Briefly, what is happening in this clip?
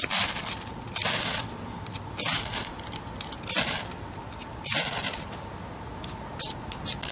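A fire steel scraped hard with its metal striker to throw sparks onto a pile of dry seed-head tinder.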